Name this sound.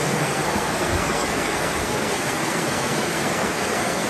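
creek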